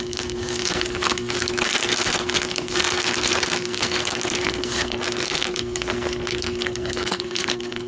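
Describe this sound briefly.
Packaging being handled and crinkled.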